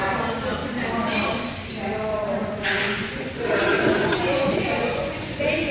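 Indistinct chatter of other people talking in a large hall, with a short rustle about three seconds in and a couple of light clicks a little later.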